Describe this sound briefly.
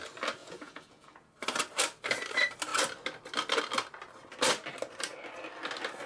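Marbles clicking and rattling down wooden HABA marble-run ramps and clattering into plastic toy trucks: many quick clicks and rolling rattles in irregular runs.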